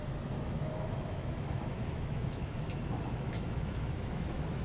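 Toei Mita Line subway train heard from inside the car while running through the tunnel: a steady low rumble of wheels on rails. A few brief high-pitched ticks come about halfway through.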